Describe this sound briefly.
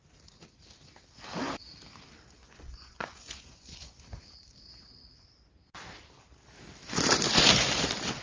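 Dry leaf litter rustling and crackling under a hand as termite mushrooms are dug and picked from the forest floor, in short scattered bursts.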